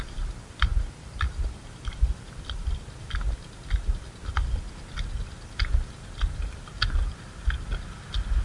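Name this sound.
footsteps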